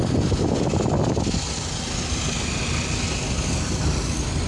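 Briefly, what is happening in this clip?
Car driving slowly over unpaved ground, heard from inside the car.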